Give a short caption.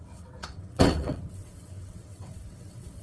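Egg noodles sizzling and being tossed and stirred in a hot nonstick wok, with a steady frying hiss and the utensil scraping and tapping against the pan.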